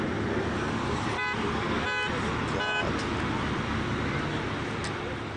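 Road and street noise with a vehicle horn honking three short times, about two-thirds of a second apart; the sound then fades out.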